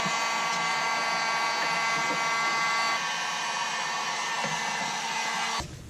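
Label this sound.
heat gun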